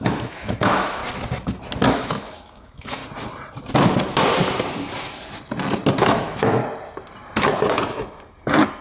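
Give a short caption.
Scattered plastic clicks, knocks and scraping as push-in plastic clips are pried out and the plastic inner wheel-arch liner is worked free.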